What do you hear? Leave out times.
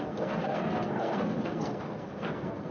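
Loaded freight cars of a long train rolling slowly past at a crawl, their wheels clicking and clattering on the rails in an uneven, continuous rumble that swells at times.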